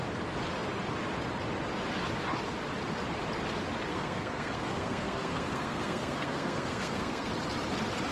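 Flowing river water: a steady rush of current, even and unbroken.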